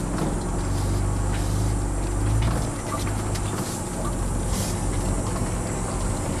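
Ford Bronco Raptor's twin-turbo V6 running at low speed as the truck crawls over a rocky trail, with a brief louder low surge about two and a half seconds in.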